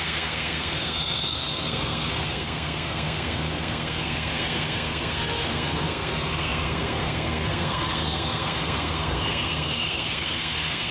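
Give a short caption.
Okuma Multus B200II W CNC multitasking lathe running through a program sequence: a steady machine hum and hiss.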